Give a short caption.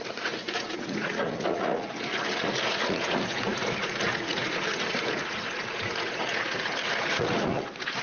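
Kitchen tap running hard into a stainless-steel sink, the water splashing over an octopus being rinsed, with scattered knocks and clatters of things handled in the sink.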